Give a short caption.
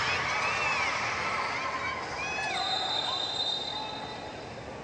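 Live indoor basketball game in a gym.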